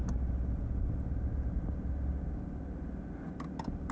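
Steady hum of the car's heater blower fan running with the key on and the engine off. A few short clicks come near the end, the clicking of the key-on, engine-off self-test.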